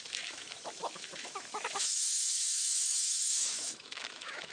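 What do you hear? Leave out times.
Cooking over a hearth.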